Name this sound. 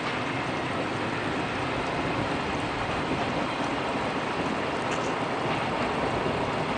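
freight train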